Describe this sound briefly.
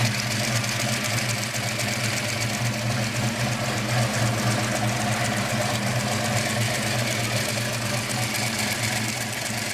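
V8 engine idling steadily with its valve cover off, the roller rocker arms and valvetrain chattering with a fast, even ticking over the engine's note. The owner thinks the rockers chatter too much.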